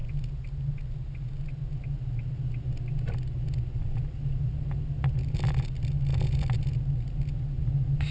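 Steady low rumble of a car driving slowly on snow-packed road, heard inside the cabin. In the first half there is a run of faint, evenly spaced ticks from the turn-signal flasher as the car turns, and a few sharp knocks from the middle on.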